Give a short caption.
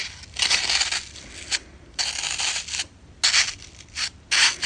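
Metal fork digging into and scraping a block of green floral foam, crunching it in many short, irregular strokes with brief pauses between.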